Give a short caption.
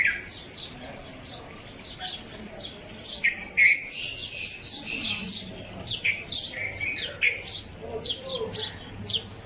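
Songbirds chirping and singing in garden trees.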